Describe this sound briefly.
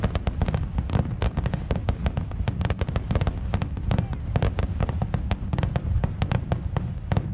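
Aerial fireworks bursting in a rapid, nearly continuous barrage, many booms and crackles overlapping.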